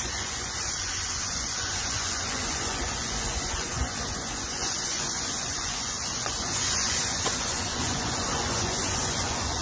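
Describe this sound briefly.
Pork and chicken pieces sizzling in a hot oiled grill pan on a gas side burner.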